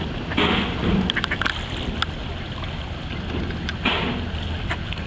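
Mallard ducks quacking: three short harsh calls, about half a second in, about three and a half seconds in and near the end, over a steady low rumble.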